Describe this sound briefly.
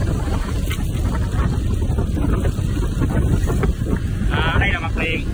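Steady wind buffeting on the microphone of a moving motorbike, with road and engine rumble underneath.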